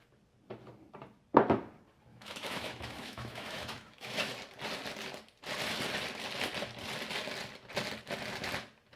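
Plastic packaging crinkling and rustling as it is handled, in uneven bursts over several seconds, after a few light clicks.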